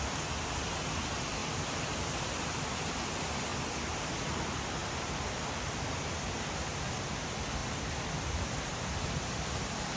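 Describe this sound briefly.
Rain falling steadily: an even, unbroken hiss with no let-up.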